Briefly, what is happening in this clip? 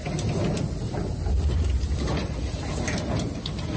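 HY-230 cellophane wrapping machine running: a steady mechanical clatter from its moving parts, with sharp clicks scattered irregularly throughout.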